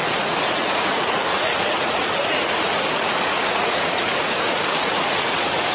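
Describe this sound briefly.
Loud, steady rushing of a rocky stream's cascades pouring between boulders below a waterfall.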